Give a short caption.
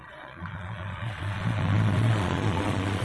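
A red angkot minibus driving past close by on the road.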